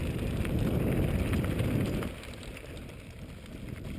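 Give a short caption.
Mountain bike riding fast down a dirt and gravel track. Wind rushes over the microphone, the tyres crunch on loose stones, and the bike frame gives off scattered rattles and clicks.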